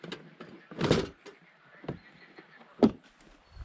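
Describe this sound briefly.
Irregular clicks, knocks and clatter of camping gear being handled and packed: a portable gas stove and its plastic carry case, with a few heavier thumps and crunching steps on loose stones.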